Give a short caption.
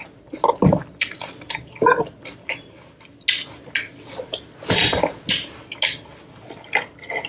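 A person chewing crunchy cucumber salad close to the microphone: irregular wet crunches and mouth clicks.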